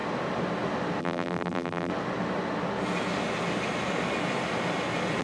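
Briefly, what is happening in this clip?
Automated bottle measurement machine running with a steady hum.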